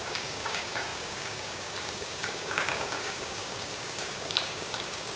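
18-year-old cat eating wet food from a bowl: faint, irregular clicks and smacks of chewing.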